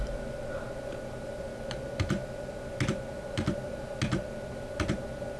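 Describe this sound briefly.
Computer keyboard keys pressed in an irregular run of faint clicks.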